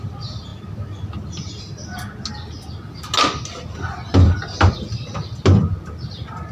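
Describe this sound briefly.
Scattered knocks and clicks from a small automatic voltage regulator being handled and set down on a slatted wooden bench.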